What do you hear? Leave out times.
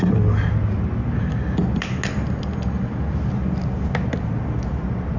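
A car key remote's plastic shell being pried apart with a flat-blade screwdriver to get at its weak coin battery. Several sharp plastic clicks and snaps come at irregular intervals, the blade and casing knocking as they work.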